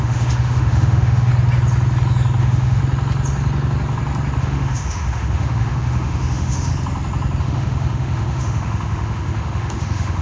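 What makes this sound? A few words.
engine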